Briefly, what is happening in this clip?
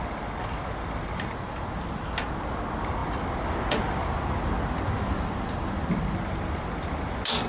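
Metal parts of a motor mount bracket clinking, tapping and knocking against each other as they are fitted by hand to a milling machine's head.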